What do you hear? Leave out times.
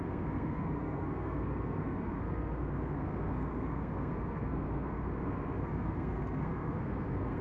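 Steady cabin noise inside an Airbus A321neo in flight: a constant deep roar of engines and airflow with a faint, even hum, unchanging throughout.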